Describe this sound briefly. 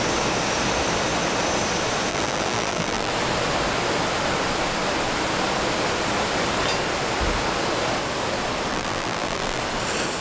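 Steady rush of a fast mountain stream tumbling over rocks, mixed with heavy rain.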